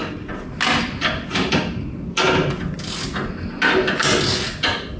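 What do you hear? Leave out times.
Combination wrench clinking against a bolt and the steel tube frame of a Bandolero race car as the bolt is worked loose.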